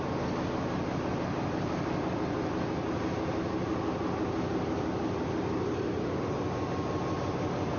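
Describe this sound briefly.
Loud, steady ship's engine-room noise from running diesel machinery.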